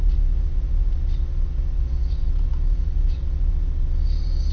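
Steady low electrical mains hum with a stack of overtones, and a few faint clicks of a computer mouse over it.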